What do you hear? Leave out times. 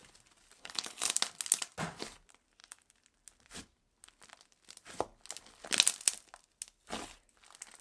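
Hands squeezing and pulling apart white shaving-foam bubble slime, its trapped air crackling and popping in bursts.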